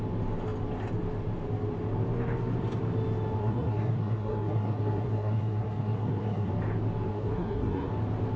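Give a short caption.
New Holland tractor's diesel engine running steadily under load, driving a front-mounted snowblower, heard from inside the cab.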